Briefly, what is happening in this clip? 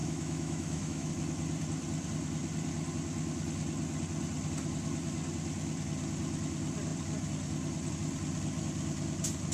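Fuel-injected 320 cubic-inch Buick straight-eight engine idling steadily, with a few light clicks over it.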